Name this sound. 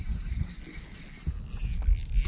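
boat hull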